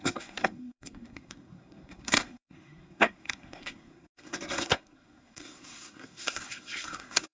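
Handling sounds of a plug-in charger and its cable being moved about on a wooden tabletop: several sharp plastic clicks and taps with stretches of rustling. The sound cuts out abruptly several times where the clip is edited.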